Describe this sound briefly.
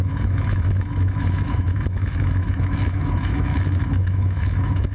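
Loud, steady low rumble picked up by a GoPro Hero 2 mounted on a bicycle's seat post while riding: road vibration and wind on the camera, with street traffic behind.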